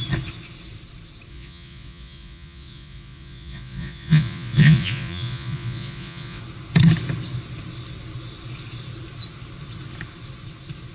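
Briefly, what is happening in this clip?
A great tit's claws and bill knocking and scratching on the wooden entrance hole of a nest box as it clambers in and out. The sounds come in irregular clusters of dull knocks, with faint high bird chirps in the background.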